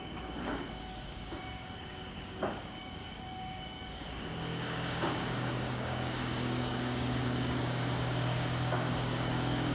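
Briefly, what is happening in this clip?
D&S Quicksilver in-bay automatic car wash gantry running its wash cycle over a pickup truck.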